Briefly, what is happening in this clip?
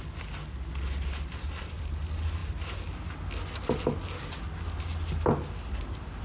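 Hands rolling and pressing a kimbap roll on a wooden board: soft rubbing of the seaweed sheet against the wood over a low steady hum.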